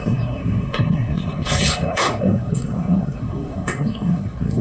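A handful of faint clicks and taps, the loudest about two seconds in, over a steady low background hum.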